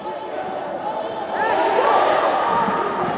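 Pitch-side ambience of a football match played in an empty stadium: indistinct shouts from players and bench echoing around the ground, swelling about half a second in and holding until near the end.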